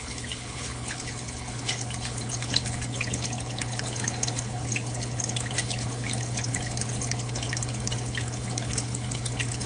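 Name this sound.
fountain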